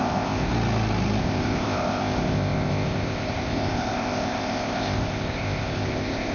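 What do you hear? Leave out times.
Mahindra tractor's diesel engine revving up and down over and over, straining with a loaded trailer while its rear wheels are sunk in mud.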